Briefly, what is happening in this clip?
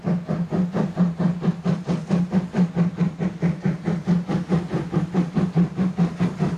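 Steam locomotive exhaust chuffing in an even rhythm, the beats growing louder and coming faster as the engine works a train, with hissing steam.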